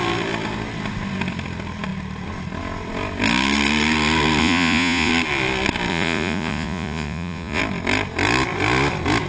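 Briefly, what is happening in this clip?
2006 Honda TRX450R quad's single-cylinder four-stroke engine revving under throttle, its pitch climbing and falling again and again as the rider accelerates, shifts and backs off around a dirt track.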